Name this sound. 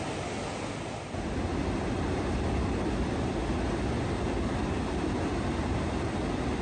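river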